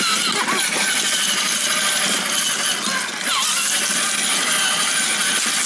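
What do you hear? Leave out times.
Battery-powered toy ride-on motorcycle running slowly along a concrete sidewalk.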